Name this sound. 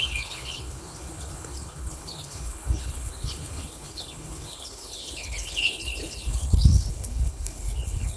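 birds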